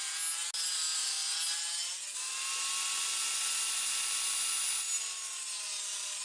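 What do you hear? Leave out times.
Table saw running and cutting a slot into a piece of oak: a loud, steady whine whose pitch sags and recovers as the blade takes the load.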